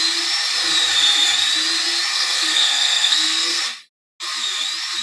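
Cordless drill spinning a stepped bit through a pocket-hole jig into a wood panel, with a high whine that wavers as the bit loads in the cut. It cuts off abruptly about three and a half seconds in, then a second, shorter run follows.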